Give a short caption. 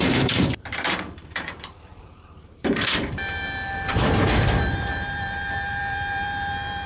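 Clanks and knocks as a Kaufman dump trailer's rear gate is unlatched.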